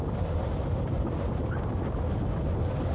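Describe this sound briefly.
Steady rushing wind noise on the microphone of a camera moving at speed, unbroken and even in level.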